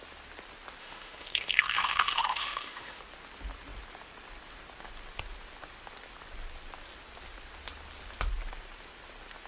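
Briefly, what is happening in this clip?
Steady rain hissing throughout, with soft handling sounds as paper cutouts are moved on a notebook page.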